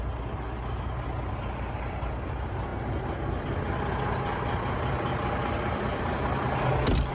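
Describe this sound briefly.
Warmed-up 12.7-litre Detroit Series 60 diesel idling steadily. It is heard first as a low hum from inside the truck's cab.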